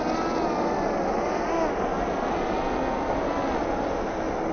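MokWheel Mesa Plus ST fat-tire e-bike riding on pavement: a steady hub-motor whine that wavers slightly in pitch, over tyre and wind noise.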